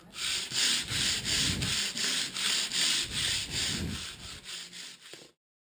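Rhythmic back-and-forth rasping strokes on wood, like hand sanding, about four strokes a second, growing weaker near the end before stopping.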